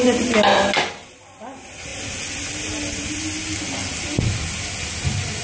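Tinday gosht curry simmering in an open pressure cooker, a steady sizzling hiss, with one short click about four seconds in.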